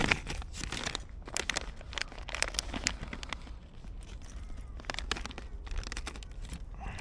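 Close, irregular crinkling, rustling and small clicks as fishing tackle is handled: a soft silicone lure and its treble-hook stinger rig being taken in hand. The loudest crinkle comes just after the start.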